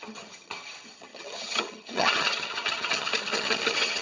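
Tecumseh lawn mower engine being pull-started on a few squirts of gas poured into the cylinder, with its tank empty: a few clicks, then about two seconds in it catches and runs with rapid, rough firing.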